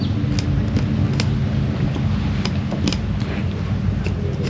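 Fillet knife tip scraping and clicking against the rib bones of a striped bass as it is filleted: a run of short, irregular ticks over a steady low hum.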